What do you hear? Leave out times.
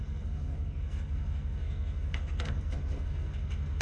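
A Chevrolet Tahoe's V8 engine idling steadily behind the hitch, with a few short knocks over it as the camper tongue is worked at the hitch.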